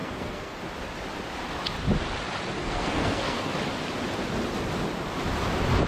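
Sea waves surging and breaking on shoreline rocks, with wind buffeting the microphone. The surf grows louder about five and a half seconds in, and there is a brief knock about two seconds in.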